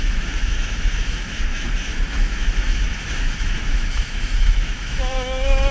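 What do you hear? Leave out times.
Wind buffeting the microphone over the rumble and hiss of a GT snowracer's skis sliding fast over spring snow on a downhill run.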